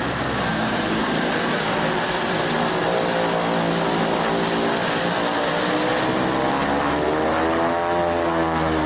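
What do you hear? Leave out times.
Turboprop airplane engines running loud and close, with a high turbine whine.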